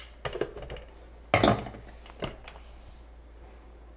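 A few short, sharp knocks of plastic on plastic as the bean hopper of a Breville Barista Pro's grinder is closed with its lid and the dosing cup is set down. The loudest knock comes about one and a half seconds in. The last of the poured beans rattle briefly at the very start.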